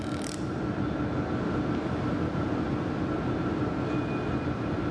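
Handheld laser welder working along a sheet-metal seam with a fine hiss that cuts off about half a second in as the weld stops, leaving a steady machine drone.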